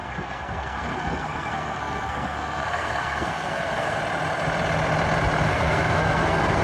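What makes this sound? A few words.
combine harvester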